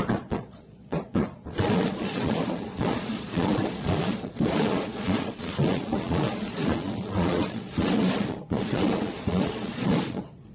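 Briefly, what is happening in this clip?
Red paper cups being knocked down and slid around on the top of a cardboard box in a quick cup-shuffling game. A fast run of sharp taps comes first.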